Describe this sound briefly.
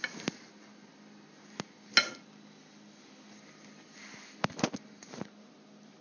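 Scattered knocks and clinks of a red glass plate and glass jars being handled and set down on a table. The loudest.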